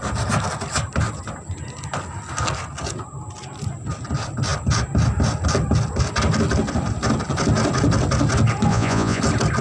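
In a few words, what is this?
sandpaper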